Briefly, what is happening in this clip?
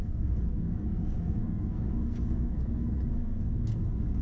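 Car driving at highway speed, heard from inside the cabin: a steady low rumble of tyre and engine noise.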